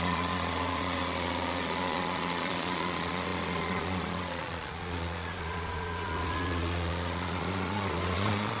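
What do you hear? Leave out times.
Case IH Magnum 290 tractor's six-cylinder turbo-diesel engine running as the tractor drives around.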